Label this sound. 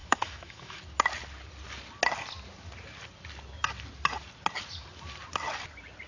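spoon and bowl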